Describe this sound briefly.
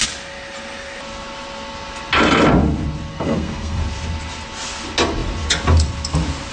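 MIG welder stitch-welding a thin sheet-steel floor reinforcement plate.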